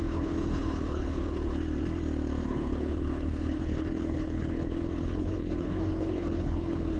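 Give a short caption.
KTM 350 EXC-F single-cylinder four-stroke dirt bike engine running at a steady trail pace, its pitch dipping briefly and coming back up several times as the throttle is eased off and rolled on again.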